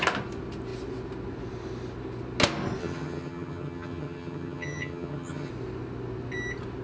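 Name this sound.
microwave oven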